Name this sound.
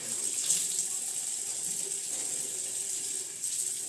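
water tap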